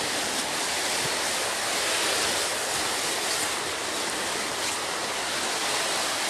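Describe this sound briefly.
Ocean surf breaking on a rocky shore.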